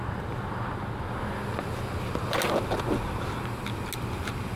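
Steady low hum of an idling vehicle engine, with a few sharp clicks and a short clatter about halfway through, from handling a portable butane camp stove and pressing its igniter button.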